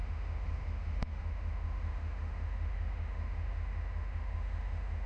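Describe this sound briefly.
Diesel train engine running steadily at idle, a low rumble with a faint steady whine over it.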